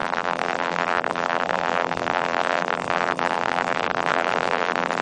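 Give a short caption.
Large theatre audience applauding and laughing, a steady dense clapping in reaction to a joke.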